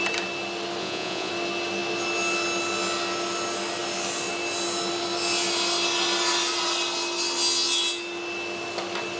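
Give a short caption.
Table saw running and ripping a couple of millimetres off a length of timber skirting board.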